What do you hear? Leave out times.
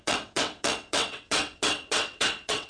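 A leather midsole being handled and pressed onto a boot's bottom, with rustling and a few knocks.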